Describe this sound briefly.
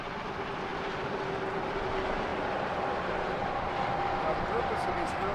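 Power drill driving a screw through the overlapping ribs of two metal roofing panels to hold them together.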